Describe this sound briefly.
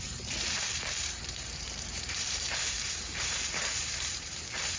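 Garden-hose water spraying and splattering onto a heat pump's hot compressor and condenser coil.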